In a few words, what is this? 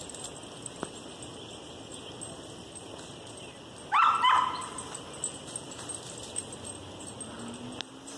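dog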